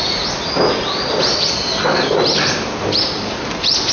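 Small birds chirping over a steady outdoor hiss: short, high calls, about two a second. A few soft rustling sounds lie beneath.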